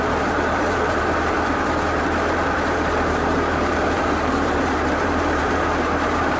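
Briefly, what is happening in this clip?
A mid-1970s skid steer's engine running steadily at an even pitch while the machine holds and lowers an engine hung from its bucket on chains.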